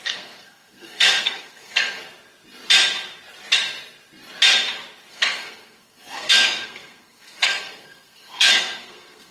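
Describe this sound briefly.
Cable machine clinking with each rep of tricep pushdowns.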